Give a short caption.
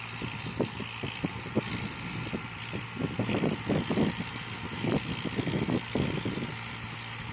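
1985 International tractor's engine running steadily under load while it pulls a rotary tiller through the soil, with irregular thumps over the engine hum.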